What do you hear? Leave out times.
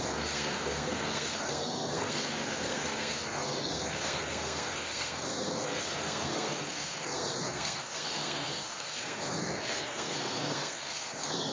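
High-pressure washer jet spraying water in a steady hiss.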